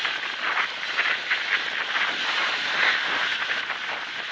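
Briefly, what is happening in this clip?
Small waves breaking and washing up a shell-grit beach, mixed with wind buffeting the phone's microphone. Noise reduction and a high-pass filter have stripped out the low end, leaving a steady hiss.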